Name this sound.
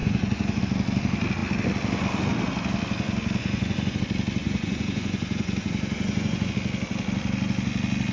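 motorcycle engine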